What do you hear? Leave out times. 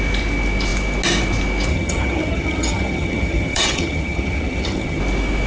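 Eating rice by hand from a steel plate: quiet handling sounds with several sharp clinks of a spoon and dishes against the plate and curry bowl.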